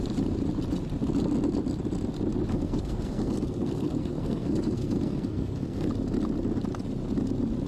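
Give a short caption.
Homebuilt electric tracked snow bike, driven by two electric motors, running through snow while towing a sled: a steady rumble from its tracks and drive.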